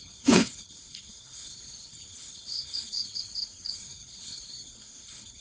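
Insects chirping: a steady high trill with short high chirps repeating over it, and a single knock about half a second in.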